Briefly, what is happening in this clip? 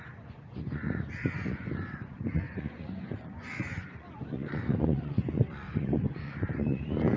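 Crows cawing over and over.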